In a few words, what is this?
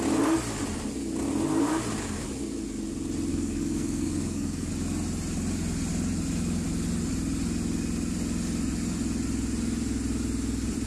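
motorcycle engine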